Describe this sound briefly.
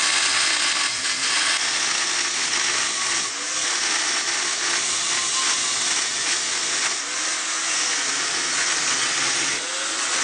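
Small angle grinder with an abrasive disc cutting into a rusty steel I-beam: a steady, high-pitched grinding hiss of disc on steel, dipping briefly a few times as the load eases.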